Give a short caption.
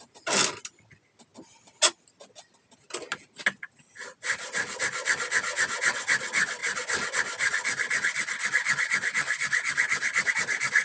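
Quick back-and-forth scraping strokes of a hand tool shaping an ash axe handle, rubbing the wood down, in long runs with short pauses.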